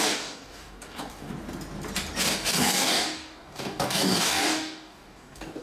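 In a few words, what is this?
power drill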